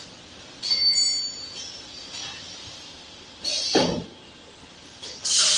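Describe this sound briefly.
Vertical form-fill-seal packing machine for thick paste cycling.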